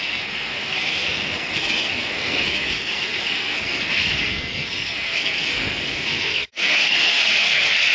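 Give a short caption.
Continuous din of a large seabird colony, many birds calling at once in a dense, high chatter.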